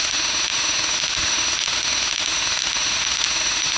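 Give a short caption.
Intercom audio from a Bushcat light sport aircraft: a steady hiss with frequent crackling static clicks over a steady engine hum.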